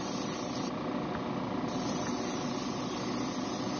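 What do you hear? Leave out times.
Airbrush spraying clear coat onto a plastic model car body: a strong hiss that stops briefly several times as the trigger is let off, over a steady machine hum.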